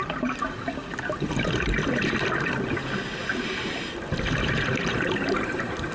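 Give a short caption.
Scuba diver breathing through a regulator underwater.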